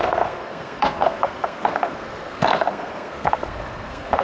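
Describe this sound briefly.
Scattered light knocks and clicks from work on bamboo poles.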